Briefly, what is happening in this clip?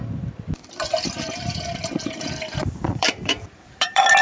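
Scattered clicks and knocks of camping gear being handled.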